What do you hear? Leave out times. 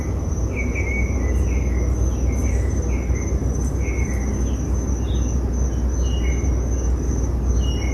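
Night insects: a steady high cricket trill with many short chirps over it, and a low steady rumble underneath.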